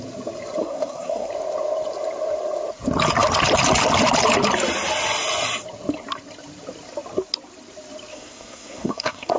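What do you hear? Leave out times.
Scuba diver breathing underwater through a regulator.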